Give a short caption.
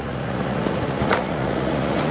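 Off-road vehicle engine running steadily at low revs, with a few sharp knocks from the rig working over the trail.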